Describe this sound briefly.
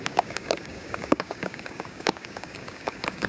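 Rain falling, with single drops ticking sharply close by throughout.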